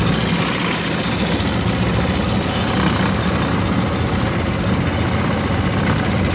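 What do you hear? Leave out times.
Small engine of a motorized rail cart running steadily as the cart rolls along the track.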